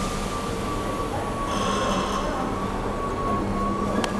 Japonia, Chiba-ken, Narita-shi, 成田国際空港 Terminal - floor polishing
cleaning crew is washing and polishing the floor in the terminal. (roland r-07)
6 October 2018, 23:15